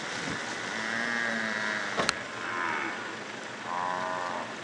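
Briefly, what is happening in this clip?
A herd of cattle splashing at a run through shallow floodwater as riders drive them.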